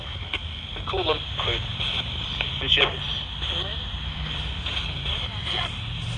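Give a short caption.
Handheld radio used as a ghost-hunting spirit box, sweeping through stations: a steady hiss of static broken by about six short, chopped-off fragments of voices.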